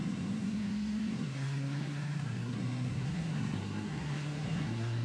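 A Gen II LT1 357-cubic-inch small-block V8 with a solid roller cam running on an engine dyno. Its pitch holds steady, then shifts in a few small steps.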